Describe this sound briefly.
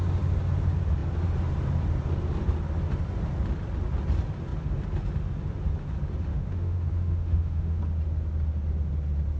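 1969 Chevrolet Camaro SS's big-block V8 and exhaust heard from inside the cabin while driving, a steady deep drone with road noise.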